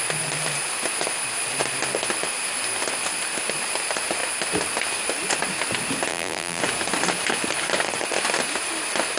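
Asian elephants pulling up and munching leafy greens: irregular crackling and snapping of torn stems and leaves, thickest about three-quarters of the way through.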